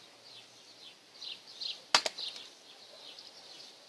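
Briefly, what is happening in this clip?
A hatchet splitting firewood on a stump chopping block.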